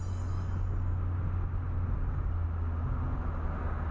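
Cabin noise of a Volkswagen Polo on the move: a steady low engine drone with road and tyre noise.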